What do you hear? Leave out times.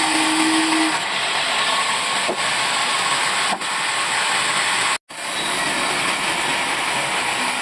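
Sawmill band saw running and cutting lengthwise through a log, a steady dense whirring hiss of the blade in the wood.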